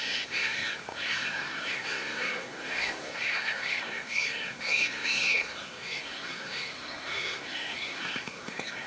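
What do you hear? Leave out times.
Many birds calling at once: a dense, unbroken chorus of short high chirps and calls.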